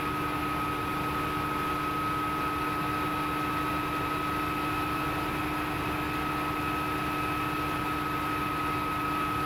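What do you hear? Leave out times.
Bell OH-13 Sioux helicopter's piston engine and rotor heard from inside the cockpit in steady cruise: a constant loud drone with a steady whine on top, unchanging throughout.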